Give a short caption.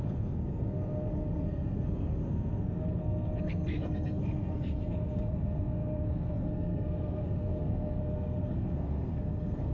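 Heavy truck's diesel engine and road noise heard inside the cab while cruising at steady highway speed: a constant low rumble with a steady drone.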